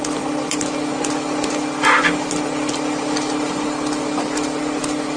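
Kitchen scissors snipping through thin sheets of raw dough: a faint, irregular series of short clicks, with a brief rustle about two seconds in, over a steady low hum.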